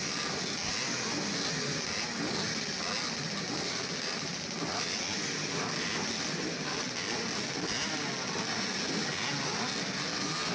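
A pack of classic two-stroke motocross bikes running together on the start line, many engines revving at once in a dense, uneven mass.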